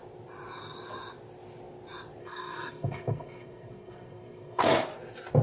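Hinged plastic lid of a Black+Decker one-cup coffee maker snapped shut with one sharp clack about four and a half seconds in, followed by a lighter knock. Before it, a couple of faint soft hisses over a low steady hum.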